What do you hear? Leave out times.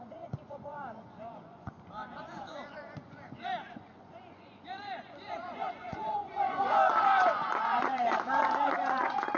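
Footballers and coaches shouting on the pitch during play.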